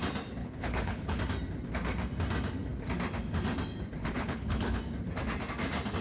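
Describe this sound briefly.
Double-stack intermodal freight train passing close by: the steel wheels of the container well cars clack in a fast, continuous run of sharp bangs over the track, over a steady low rumble.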